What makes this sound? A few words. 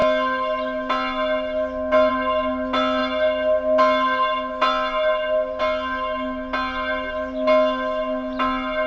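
bell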